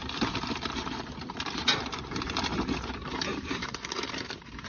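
Knife clicking irregularly against a wooden cutting board as raw chicken is sliced, with the rustle and crinkle of a plastic bag of frozen pepper and onion strips being handled.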